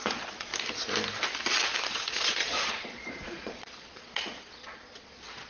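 Paper ballots rustling and crinkling as they are handled one after another, with a sharp click about four seconds in.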